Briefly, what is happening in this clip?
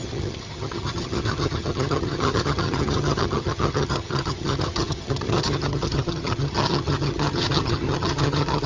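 Small handheld hook sharpener scraping against the hook points of a metal fishing lure.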